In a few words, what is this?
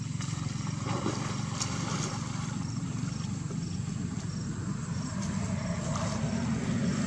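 water splashing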